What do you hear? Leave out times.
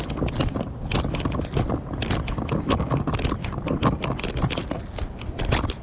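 Footsteps of someone walking on pavement close to the microphone: a steady, quick run of clicks and knocks with a low rumble underneath.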